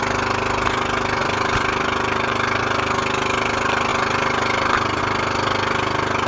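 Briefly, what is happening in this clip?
Engine of a motorized outrigger boat (bangka) running steadily under way at sea, with water rushing along the hull.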